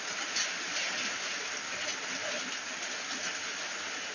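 Heavy rain falling steadily on the ground and puddles, an even hiss with a few faint drop ticks.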